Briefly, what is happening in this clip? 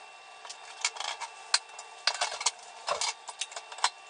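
Dishes and cooking utensils being washed by hand in a stainless-steel sink.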